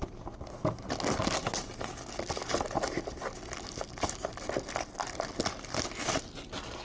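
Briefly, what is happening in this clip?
Plastic wrap on a sealed trading-card box crinkling and tearing as it is pulled open by hand.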